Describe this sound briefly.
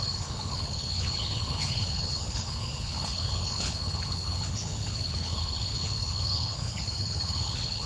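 Insects chirping in a steady, high-pitched pulsing trill over a low background rumble.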